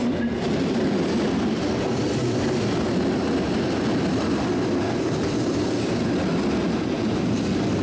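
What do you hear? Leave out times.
JR 221 series electric multiple unit, coupled with a 223 series set, running slowly into the station platform: a steady, loud sound of wheels on rails as the cars pass.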